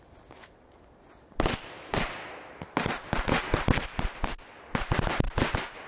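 A bundle of Korsar-1 firecrackers going off in a rapid, irregular string of sharp bangs, starting about one and a half seconds in and lasting about four seconds.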